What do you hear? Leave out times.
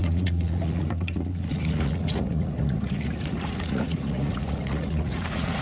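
Water splashing and sloshing against the side of a boat as a hooked bluefin tuna moves at the surface alongside, with scattered sharp splashes.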